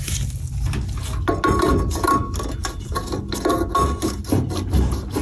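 Scattered light metallic clicks and taps from parts and wiring being handled inside a microwave's sheet-metal cabinet, a few of them ringing briefly, over a low steady hum.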